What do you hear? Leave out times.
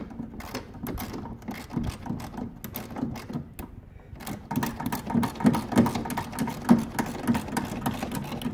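Hand ratchet with a 10 mm socket clicking rapidly as a 10 mm bolt is worked loose.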